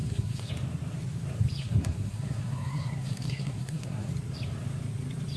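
A duckling peeping in short, high, falling calls about once a second, over a steady low hum.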